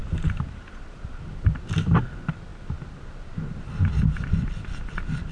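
Irregular knocks, scrapes and clicks from a tree climber shifting his footing on the limbs and handling his rope and gear, with a few sharper clicks about two seconds in and busier knocking toward the end.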